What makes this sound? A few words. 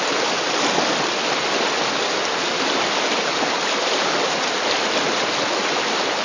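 river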